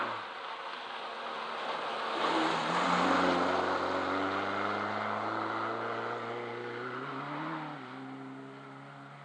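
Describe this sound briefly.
Rally car going past at speed on a gravel stage.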